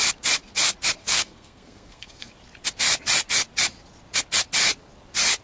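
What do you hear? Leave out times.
Repeated hand rubbing and scraping strokes on metal, like filing or sanding. They are softer in the first part.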